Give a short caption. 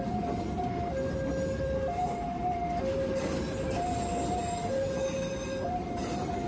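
Executive passenger coaches of the Arjuno Ekspres rolling past close by as the train pulls out, with a steady rumble of wheels on the rails.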